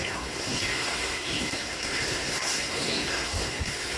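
Metal spatula scraping and tapping in a metal karahi as cabbage is stirred over a wood fire, a few sharp strokes about once a second over a faint sizzle.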